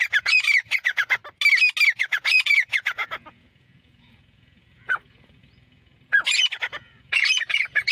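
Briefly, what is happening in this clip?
White female francolin (teetar) calling in four long bouts of rapid, harsh, repeated notes, with short pauses between bouts.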